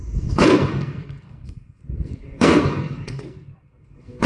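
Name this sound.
gunshot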